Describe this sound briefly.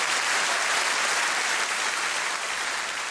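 A concert audience applauding.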